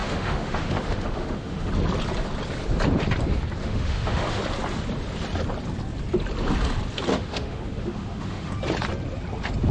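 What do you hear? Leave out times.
Wind buffeting the microphone over water slapping and splashing around a fishing boat as a wet net is hauled in by hand, with many short knocks and splashes.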